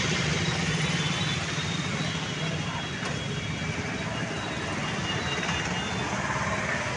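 Steady street traffic noise from passing vehicles, with no single event standing out.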